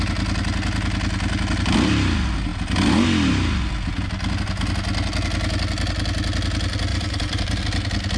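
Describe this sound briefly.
Ducati 748's 90-degree V-twin idling through twin M4 mufflers on its first runs after a full rebuild.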